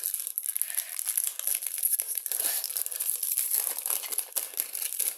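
Foil wrapper of a Pokémon TCG booster pack crinkling and tearing as it is torn open by hand, dying away near the end.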